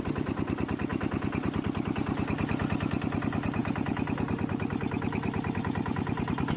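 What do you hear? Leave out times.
A small engine running steadily with a fast, even chug, the sound of a power tiller at work.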